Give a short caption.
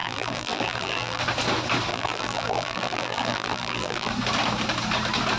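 Close-up eating sounds: wet chewing, lip-smacks and mouth clicks as noodles and rice are eaten by hand.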